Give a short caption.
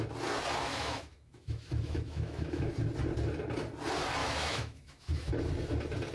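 Hands kneading and pressing flatbread dough on a floured board: a quick, uneven run of soft thuds and rubbing, with two brief hissing rubs.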